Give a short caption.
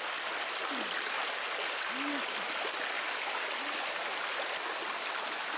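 Shallow stream rushing steadily over rocks close to the microphone.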